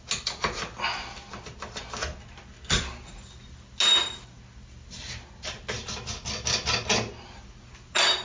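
Metal shower valve trim parts (handle and temperature dial) clicking and clinking as they are pulled off the valve stem and handled, a scatter of small clicks with sharper clinks about two and a half and three and a half seconds in and again near the end.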